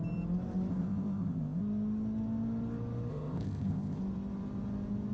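Ford Focus RS Mk3's tuned 2.3-litre turbocharged four-cylinder, at about 650 PS, accelerating hard with its pitch climbing steadily. About three and a half seconds in there is an upshift with a short sharp pop and a dip in pitch, and then it pulls up again.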